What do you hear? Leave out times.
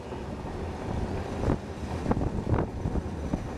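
St. Charles streetcar rolling along its track: a steady low rumble with occasional sharp clacks from the wheels.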